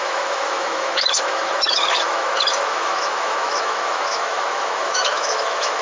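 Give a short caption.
Outdoor animal sounds: a faint steady drone with a few short high chirps scattered through it.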